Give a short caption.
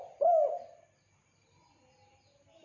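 Spotted dove (tekukur) cooing: four phrases of about five notes each, with short pauses between them.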